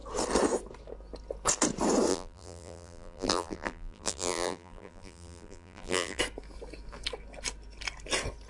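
Close-miked eating of saucy braised beef tendon: wet chewing, lip smacks and sucking noises, with a few longer slurps.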